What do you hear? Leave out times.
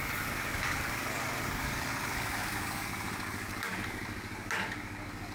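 Six-cylinder diesel engine of a Komatsu PC200-8 excavator idling steadily.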